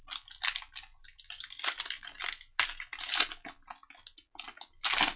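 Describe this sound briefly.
Foil wrapper of a Panini Donruss basketball hobby pack crinkling and tearing open by hand: a run of crackling rustles.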